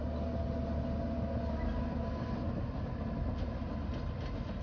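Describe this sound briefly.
Heavy diesel engines of earthmoving machines running steadily, with a faint whine that glides up and down in pitch now and then.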